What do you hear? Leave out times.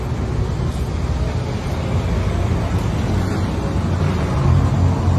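Steady road traffic noise.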